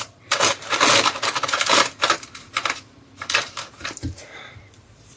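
Small plastic parts clicking and rattling as they are handled, likely the model dozer's plastic link track being picked up. The clicks come thickly at first, then thin out and stop.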